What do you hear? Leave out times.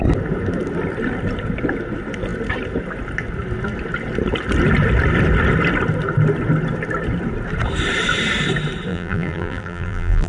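Underwater breathing through a scuba regulator, heard through the camera housing.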